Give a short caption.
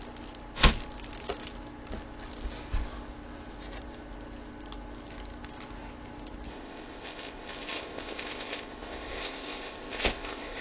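Clear plastic bag crinkling and rustling as a folded football jersey is handled and slid into it, with a few sharp knocks against cardboard.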